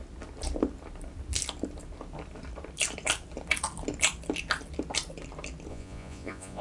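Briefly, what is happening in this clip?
Close-miked eating of a cream-filled sponge roll cake: bites and chewing with many short mouth clicks, coming in clusters with quieter spells between.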